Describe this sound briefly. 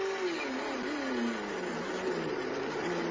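Engine sound revving up and down over and over in smooth rising and falling sweeps, with a steady high whine underneath.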